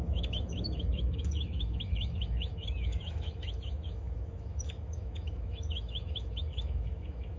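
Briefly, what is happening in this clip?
Caged European goldfinch singing, coming into breeding condition.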